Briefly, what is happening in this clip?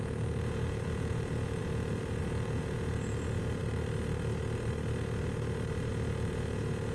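Freight train's cars rolling past a grade crossing, heard from inside a waiting car: a steady rumble of wheels on rail with light rattling and a constant hum.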